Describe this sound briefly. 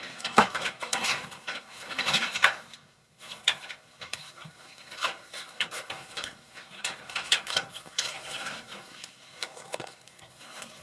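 Dry kindling twigs snapping and clattering against the steel grate and firebox of a Winnerwell Woodlander camp wood stove as they are fed to a small fire.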